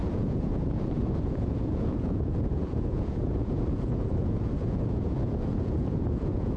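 Steady low rumble of wind and road noise from a car driving at highway speed, with wind buffeting the microphone.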